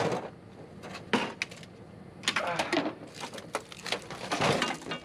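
Footsteps and scuffs crunching on dry leaves and debris in a large rusted metal bin, in four short bursts with rustling between them.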